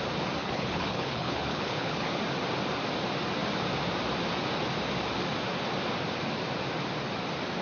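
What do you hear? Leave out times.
Heavy monsoon rain pouring steadily, a dense, unbroken hiss of rain on paving, pool water and foliage.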